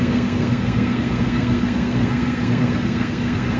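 Steady cabin noise of a jet airliner in flight: an even drone of engines and airflow with a constant low hum.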